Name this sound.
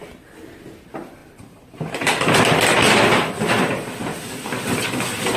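paper bag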